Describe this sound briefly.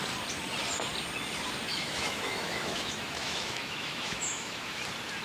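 Natural outdoor ambience.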